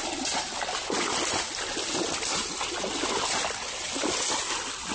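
Pond water splashing and sloshing in repeated irregular splashes, roughly one a second, from people fishing by hand in the water.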